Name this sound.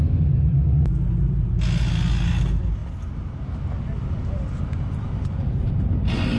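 race car engine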